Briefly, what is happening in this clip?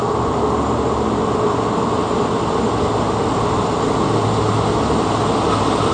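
Class 150 Sprinter diesel multiple unit approaching along the line, its underfloor diesel engines humming over the rumble of its wheels on the rails and growing slowly louder as it nears.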